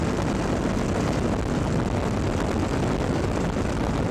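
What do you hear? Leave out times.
Mariner amphibious light aircraft landing on water: its propeller engine runs under a loud, steady rush of water against the hull and wind.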